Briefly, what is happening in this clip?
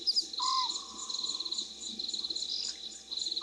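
Night-time bush chorus: insects chirp steadily and frogs call continuously.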